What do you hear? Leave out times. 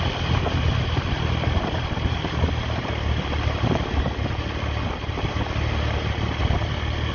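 Honda Tiger's single-cylinder four-stroke engine running steadily under way.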